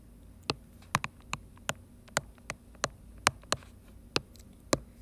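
Stylus tapping and writing on a tablet's glass screen: about a dozen sharp taps at irregular intervals.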